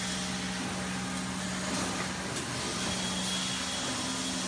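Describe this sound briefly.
Thermoforming line machinery running on a plastics plant floor: a steady low hum.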